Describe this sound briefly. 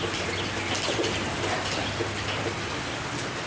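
Rain pattering steadily on a metal roof, a dense even hiss dotted with many small taps.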